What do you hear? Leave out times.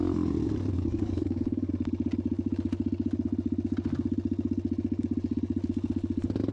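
Suzuki DRZ dirt bike's single-cylinder four-stroke engine running steadily at low revs with an even chugging pulse, with a few sharp knocks along the way.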